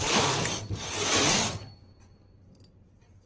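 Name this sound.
knitting machine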